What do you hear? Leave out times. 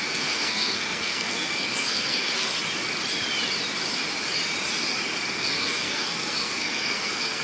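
Steady, continuous high-pitched insect chorus, with short bird chirps and an occasional gliding bird call over it.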